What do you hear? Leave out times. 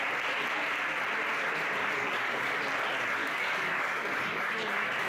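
Audience applauding loudly and steadily for a long stretch.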